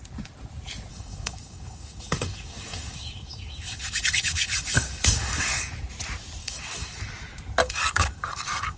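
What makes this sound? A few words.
handling noise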